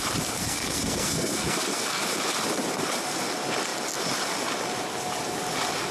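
Snowblades sliding and scraping over packed snow, with wind buffeting the microphone. The low rumble of the wind drops out about one and a half seconds in.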